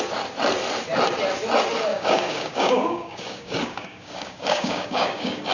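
Hand saw cutting a thin wooden board in quick back-and-forth strokes, about two a second, with a rasping sound on each stroke.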